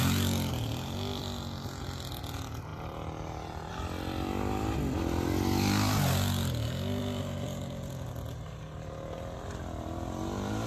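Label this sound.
motorcycle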